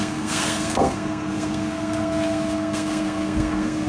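Steady hum of the hydraulic pipe-bursting rig running, with one sharp knock about a second in.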